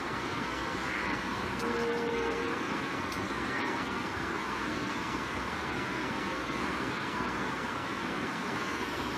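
Steady background noise with a short steady tone a little over one and a half seconds in.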